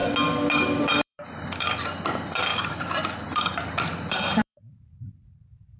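Bangles and a steel bowl clinking and rattling as hands mix and knead dough: sharp clinks with a little metallic ringing, in two runs, stopping about four and a half seconds in.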